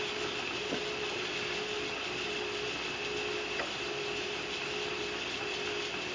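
Milling machine spindle running steadily with a constant gear whine as a tool turns in a hole in a steel part, with a few faint ticks.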